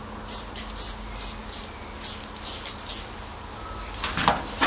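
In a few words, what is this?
spray can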